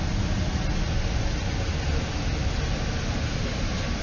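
Steady low rumble and hiss heard from inside a double-decker commuter train car, with no distinct events.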